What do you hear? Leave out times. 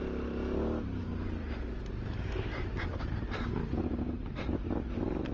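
Yamaha Ténéré 700's parallel-twin engine with a Mivv Dakar exhaust, heard from the bike riding off-road.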